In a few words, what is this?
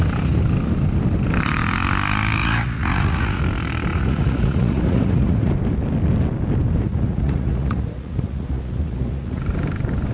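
motorcycle engine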